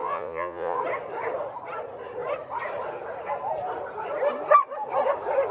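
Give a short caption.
A crowd of mixed-breed dogs barking and yelping over one another in a dense, unbroken chorus of short calls.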